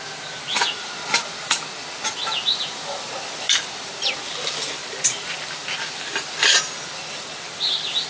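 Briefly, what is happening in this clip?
Irregular clinks and taps of metal camp cookware being handled, a tin and a metal mug among them, with a few louder ringing clinks.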